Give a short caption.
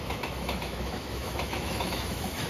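A freight train's wagons rolling past, with a steady rumble and wheels clattering rapidly over the rail joints.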